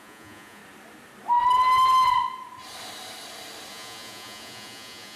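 Steam locomotive whistle giving one short blast of about a second, its pitch rising slightly at the start and then holding steady. A steady hiss of escaping steam starts just after it.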